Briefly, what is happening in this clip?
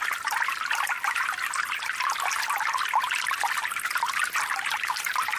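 Water trickling and bubbling steadily, with a constant patter of small crackling pops, growing slightly louder over time.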